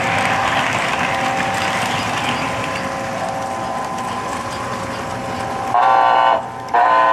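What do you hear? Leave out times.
American Flyer Hudson S-gauge model steam locomotive and its cars running on the track with a steady hum and rolling rumble, louder as the train passes close.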